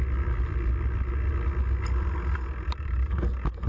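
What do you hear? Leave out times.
Steady low wind buffeting and rolling rumble on a handlebar-mounted action camera as a mountain bike rides a dirt trail.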